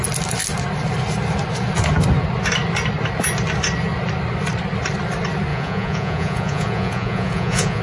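Light metallic clinks and taps as the secondary clutch, its bolt and washer are fitted onto a snowmobile jackshaft by hand: a quick cluster of sharp clinks about half a second in, a dull knock a little later, then scattered small ticks, over a steady low hum.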